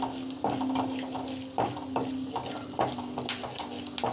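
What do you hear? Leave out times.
Peanuts frying in a little oil in a pan while a wooden spatula stirs them: a sizzling hiss with repeated sharp clicks and knocks as the spatula scrapes the pan and moves the peanuts. A steady low hum comes and goes underneath.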